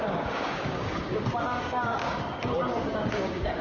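Footsteps on the hard tiled floor of a station concourse, a few sharp clicks in the second half, among indistinct voices of people nearby.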